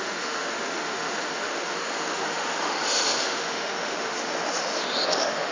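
Outdoor ambience: a steady hiss, with a cluster of short high chirps about halfway through and another near the end.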